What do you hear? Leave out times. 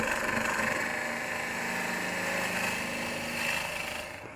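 Robert Sorby ring tool cutting end grain on a spinning wood lathe, a continuous scraping hiss of shavings as the bowl is hollowed, with the lathe running underneath.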